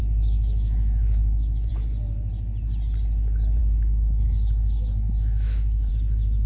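Many small birds chirping and twittering over a steady low rumble.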